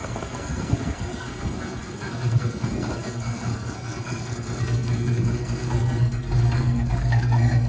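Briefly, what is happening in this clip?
1965 Ford Mustang's rebuilt 250 cubic-inch inline-six idling steadily through its dual exhaust.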